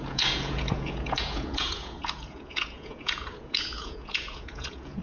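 A person chewing a mouthful of food with the mouth closed, close to the microphone: wet smacking clicks about twice a second.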